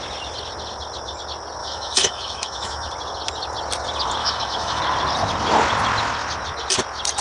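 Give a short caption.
A compound bow being readied and shot.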